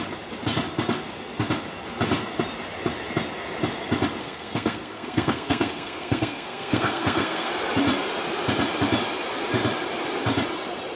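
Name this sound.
freight train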